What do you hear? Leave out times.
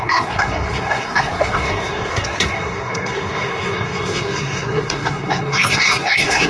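A litter of young pit bull puppies crying in a rapid string of short, high squeaks. There are two bouts.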